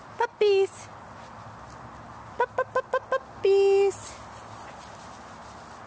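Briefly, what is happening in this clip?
Puppies at play giving short, high-pitched yips and barks.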